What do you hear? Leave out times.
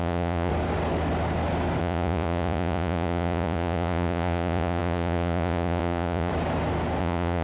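Kenworth truck's diesel engine droning steadily at cruise, heard inside the cab over the hum of tyres on the road.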